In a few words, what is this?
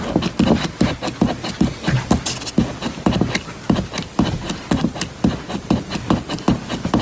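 marker pen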